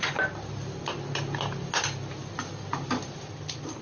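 Cashew nuts and raisins tipped into a nonstick frying pan and turned with a wooden spatula: scattered light clicks and taps of nuts and spatula against the pan, over a low steady hum.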